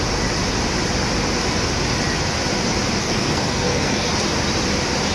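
Steady rushing rumble of a passenger train rolling into a station, heard from aboard the coach, with a faint steady hum.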